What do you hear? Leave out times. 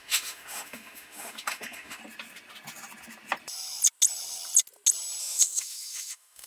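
Scattered clicks, knocks and clatter of a plywood sheet being handled and set on the bed of a homemade CNC router.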